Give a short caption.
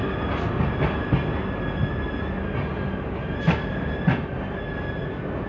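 Passenger train coaches rolling past on the adjacent track, heard from the doorway of another train: a steady rumble of wheels on rails with a thin, high wheel squeal and scattered sharp clicks.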